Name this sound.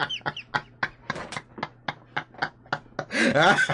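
laughter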